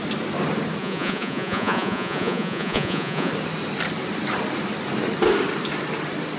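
Transparent film overwrapping machine running, with a steady hum and repeated short clicks and knocks from its mechanism.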